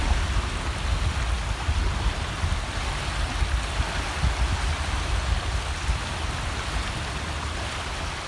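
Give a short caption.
Small sea waves lapping and washing up a shallow pebbly sand beach in a steady hiss, with a low rumble of wind on the microphone.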